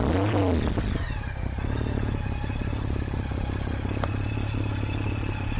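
Honda Gold Wing Valkyrie's flat-six engine blipped once near the start, revs rising and falling back, then idling steadily. A single click is heard about three and a half seconds in.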